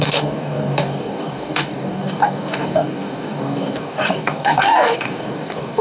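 Scissors snipping through plastic wrapping, a few sharp separate cuts. Then, just over four seconds in, a child's high squealing with the pitch sliding up and down.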